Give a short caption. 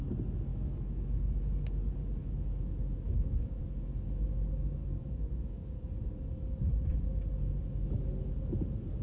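Steady low rumble of road and engine noise from a car driving on a wet road, heard from inside the cabin.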